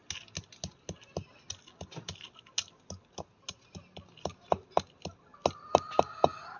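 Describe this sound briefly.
Chickens pecking at crumbled feed on hard dirt ground.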